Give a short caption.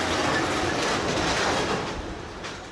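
Busy road traffic, with a heavy vehicle passing close by.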